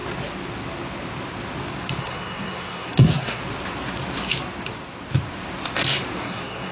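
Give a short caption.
A thin metal prying tool clicking and scraping against a smartphone's frame and its strongly glued battery as the battery is worked loose, in scattered short taps with a few sharper knocks, over a steady background hiss.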